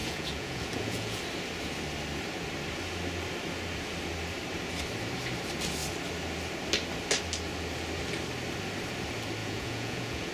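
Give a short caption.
Steady background hum of room noise.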